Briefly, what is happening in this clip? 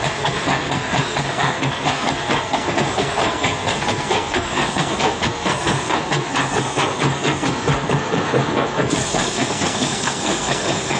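Steam locomotive working hard as it hauls a passenger train past.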